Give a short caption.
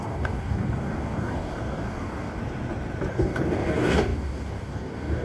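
Steady rumble of idling vehicles and street traffic, with a few short scrapes and knocks.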